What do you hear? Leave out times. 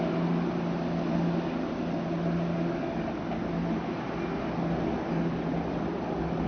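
Diesel passenger train's engine running with a steady drone that slowly fades away.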